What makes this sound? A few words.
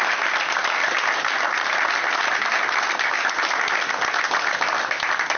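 applause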